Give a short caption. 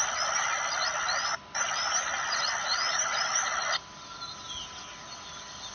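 Outdoor nature ambience: many quick, high, rising bird chirps over a dense, steady background chorus. It cuts out for a moment.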